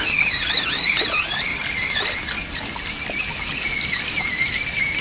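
Spinning reel being cranked while a hooked fish is wound in, its gears giving a steady whine that wavers in pitch with the speed of the winding.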